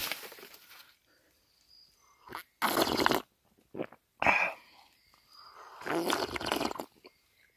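A man slurping water from a hollow scooped in a cut banana stem, in several noisy sucks. The longest sucks come at the start and near the end, with a short one in between.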